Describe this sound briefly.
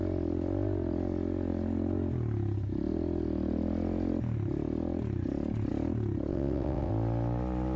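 A 125cc pit bike's single-cylinder engine running under load while being ridden on a rough trail. Its pitch rises and falls repeatedly as the throttle is worked, with rattling and clattering from the bike over the bumps.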